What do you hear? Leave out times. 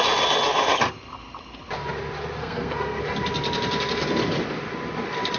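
Rail drill boring bolt holes through the web of a steel rail, running loud with a steady high whine in two long stretches separated by a short pause.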